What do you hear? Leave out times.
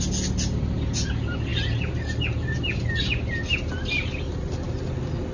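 Flock of fantail pigeons feeding on millet, wings flapping now and then, with small birds chirping and a steady low background noise.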